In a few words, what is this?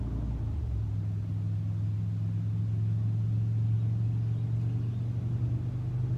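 engine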